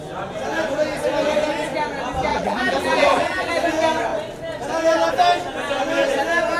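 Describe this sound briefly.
Crowd chatter: many voices talking and calling out over one another, with no single voice clear.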